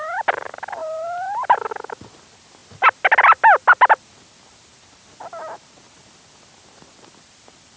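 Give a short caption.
Leach's storm petrel calling close up from inside its burrow.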